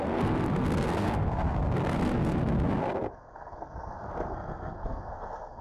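Wind buffeting the microphone of a camera worn by a downhill skier, loud and rough, dropping about halfway through to a quieter rush.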